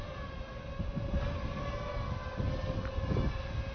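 FPV drone's propellers humming at a steady pitch, with wind rumbling on the microphone underneath.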